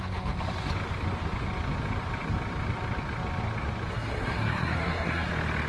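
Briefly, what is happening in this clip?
A metal clunk at the rear of a Jeep Cherokee XJ.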